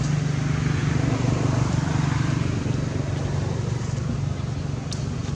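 A steady low motor hum over background noise, with a faint click about five seconds in.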